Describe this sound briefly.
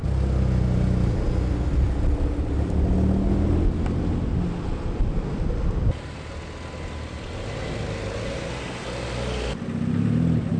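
Several cars driving slowly past one after another, engines running at low revs, with abrupt cuts between them.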